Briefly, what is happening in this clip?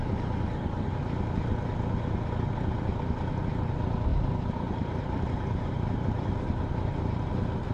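Honda 30 hp four-stroke outboard motor running steadily at low trolling speed, with water churning at the stern.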